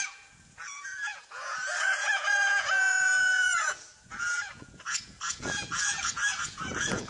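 Gauloise dorée chickens calling. A rooster crows once in a long drawn-out call from about one and a half to three and a half seconds in, the loudest sound, among shorter calls and clucks from the flock.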